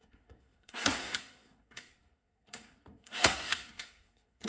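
Staple gun firing staples into a wooden frame: two sharp snaps, about half a second in and again near the end, with a few faint ticks between.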